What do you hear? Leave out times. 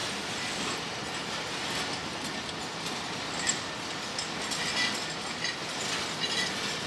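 Pakistan Railways passenger coaches rolling past close by.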